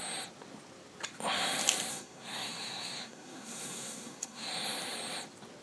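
A person breathing through the nose close to the microphone: five breaths about a second apart, some with a faint whistle. A few light clicks of a clear plastic memory card case being handled.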